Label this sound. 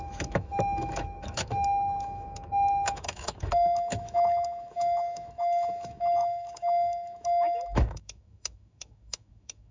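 car chime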